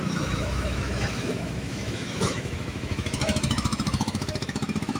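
Street traffic passing, with a small engine running in a steady rapid chug that grows louder past the middle. There is a single knock about two and a half seconds in.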